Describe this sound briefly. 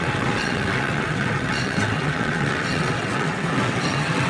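Open-car park train ride running along its track.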